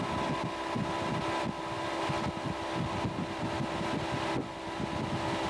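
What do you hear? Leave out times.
Motorboat engine running steadily at speed while towing a tube, with wind buffeting the microphone.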